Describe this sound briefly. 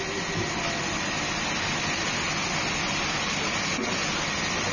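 Spatula scraping and tapping against a wok as red spice paste is stirred, sizzling in hot oil.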